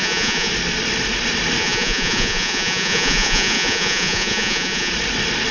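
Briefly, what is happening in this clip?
Onboard sound of a racing kart lapping at speed: the kart's engine running hard with wind and road noise on the on-board microphone. The sound is a steady, even rush at a constant loudness.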